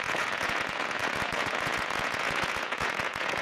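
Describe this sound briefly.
Many firecrackers popping at once in a dense, unbroken crackle.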